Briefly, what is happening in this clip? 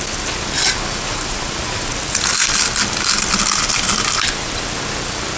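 Scattered sharp clicks and light knocks of hands working a homemade shotgun-shell reloading press and its metal parts on a wooden block.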